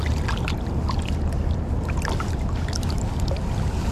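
Steady rush of flowing river water with a low rumble beneath it and scattered small splashes and ticks.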